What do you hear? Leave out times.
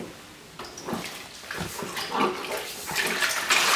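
A wet mop sloshed and wrung in a bucket of water and pushed over a tiled floor.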